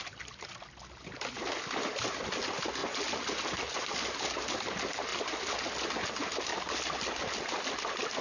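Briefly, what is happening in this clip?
A puppy splashing hard in a plastic storage tote full of water, with water sloshing and spraying in a rapid run of splashes.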